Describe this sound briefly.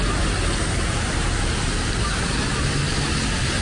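Busy street traffic: cars and motorcycles passing with a steady low rumble of engines and tyres.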